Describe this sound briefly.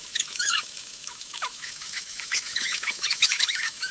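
Small fish frying in hot oil in a karahi: a steady sizzle.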